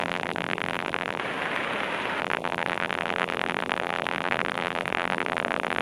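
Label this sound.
rain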